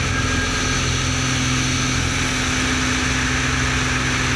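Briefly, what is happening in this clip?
An Extra 300L aerobatic plane's engine and propeller running steadily at power, heard through a camera mounted on the airframe along with the rush of air.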